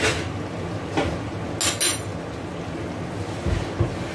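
Kitchenware handled: scattered knocks and clinks, two sharp clinks midway and a couple of knocks near the end, over a steady low rumble.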